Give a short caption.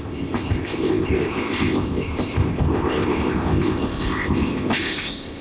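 Freight train of tank cars rolling past close by: a steady rumble and clatter of steel wheels on the rails.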